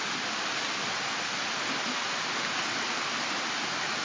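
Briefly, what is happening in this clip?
Steady rushing of a small forest stream, an even hiss of water that does not change.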